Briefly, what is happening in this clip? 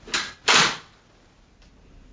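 A Dyson V11 cordless vacuum's clear bin being emptied into a stainless steel pedal bin.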